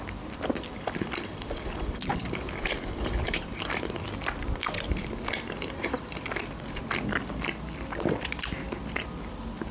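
Close-miked chewing of a sushi roll: irregular wet mouth clicks and soft crunches. Near the end comes another bite, into a green vegetable slice.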